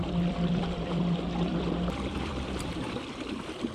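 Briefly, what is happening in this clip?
Water rushing and splashing along the hull of a fishing kayak moving forward.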